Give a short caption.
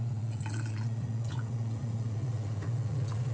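Water running down a stainless steel sink drain over a low steady hum, with a few sharp drips.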